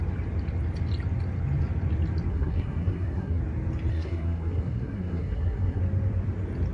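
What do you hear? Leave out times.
Diesel fuel pouring from a plastic gas can into a new fuel filter, filling its cavities to prime it before installation. A steady low rumble runs underneath.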